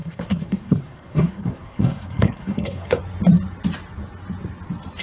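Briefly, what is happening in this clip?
A kitten scampering after a small ball on a wooden floor.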